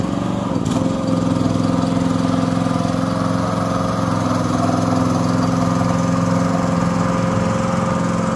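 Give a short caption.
Engine of a tracked mini dumper running steadily as it crawls through mud.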